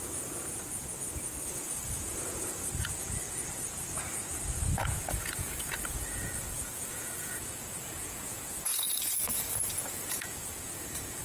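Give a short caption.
Steady high-pitched insect chirring outdoors.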